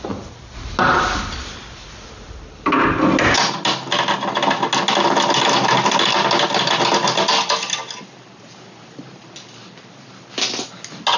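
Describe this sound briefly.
Hand Phillips screwdriver turning screws out of the exercise bike's plastic cover.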